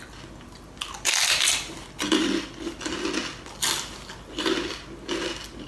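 A bite into crispy Thai pork crackling (khaep mu), a loud crunch about a second in, followed by repeated crunching as it is chewed.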